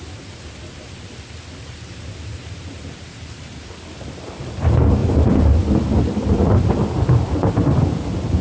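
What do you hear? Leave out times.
Thunderstorm with rain: a quiet low rumble of thunder.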